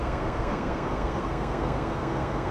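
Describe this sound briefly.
Steady urban background noise of traffic and trains, with no distinct event.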